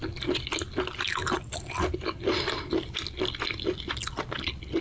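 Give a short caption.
Close-miked chewing of spicy, saucy food.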